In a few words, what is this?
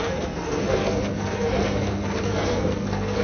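packaging machine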